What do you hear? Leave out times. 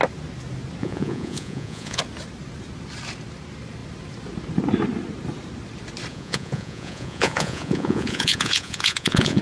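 Scattered sharp clicks.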